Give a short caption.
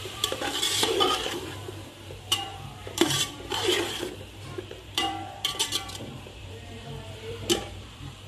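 A slotted metal spoon scraping and tossing shredded vegetables in a metal cooking pot.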